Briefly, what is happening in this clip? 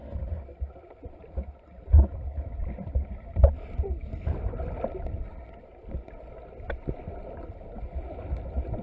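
Muffled underwater sound from inside a waterproof camera housing: water sloshing and gurgling against the case, with irregular low thumps and knocks.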